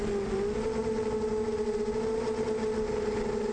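Beecrazy Daredevil FPV racing quadcopter's motors and propellers whining steadily, heard from its onboard camera with rushing wind. The pitch dips briefly about half a second in and again near the end as the motors slow.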